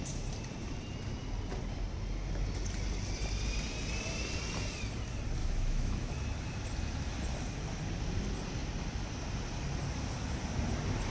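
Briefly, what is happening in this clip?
City road traffic: a steady rumble of cars and buses passing.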